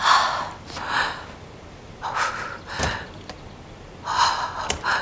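A man breathing heavily in slow, sighing breaths, in and out in pairs about once a second, with two faint clicks in between.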